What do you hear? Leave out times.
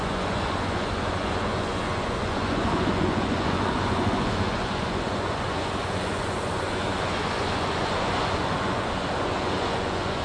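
Steady rumble of a Ro-Ro passenger ferry's engines and propeller wash as it manoeuvres close to the quay, with a faint steady hum, water churning and wind on the microphone.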